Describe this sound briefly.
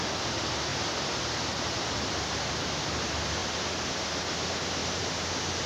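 Floodwater rushing in a swollen river, a steady, even rushing noise with a low hum underneath.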